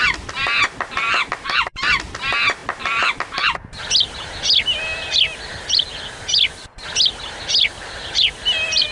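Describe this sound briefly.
A troop of monkeys giving repeated high, chattering calls.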